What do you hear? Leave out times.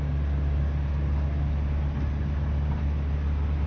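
In-cabin engine and road noise of a Toyota Corolla DX (KE70) with its 4K engine, cruising at highway speed in a steady low drone.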